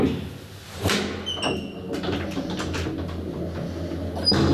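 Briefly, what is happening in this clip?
Lift's folding inner doors rattling and clicking open.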